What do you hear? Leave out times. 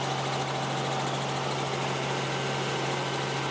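Helicopter in level flight heard from inside the cabin: a steady engine and rotor drone, with a constant low hum and a thin steady tone above it, unchanging throughout.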